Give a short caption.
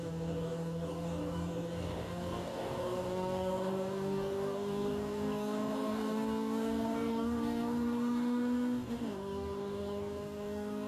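Hillman Avenger's four-cylinder engine under hard acceleration, heard from inside the racing car.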